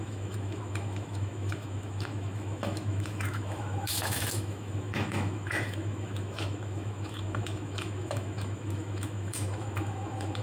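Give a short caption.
Yellow slime and small beads squished by hand in a glass bowl.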